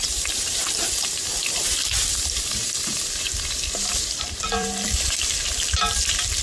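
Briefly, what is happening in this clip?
Food sizzling and crackling in a black camp pot over a campfire as it is stirred with a wooden stick.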